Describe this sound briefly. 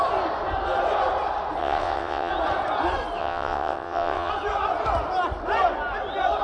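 Arena crowd of many voices talking and shouting, with occasional louder individual shouts.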